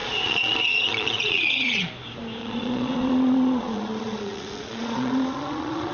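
Aston Martin V12 Vantage's 5.2-litre twin-turbo V12 launching hard: the tyres squeal in wheelspin for about a second and a half, cutting off suddenly. The engine then runs steady, dips briefly and climbs in pitch as the car accelerates away.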